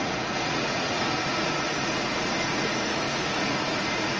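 DMG DMU 70 eVolution five-axis CNC machining centre running with a steady noise and faint steady whines while its swivelling rotary table tilts back to level.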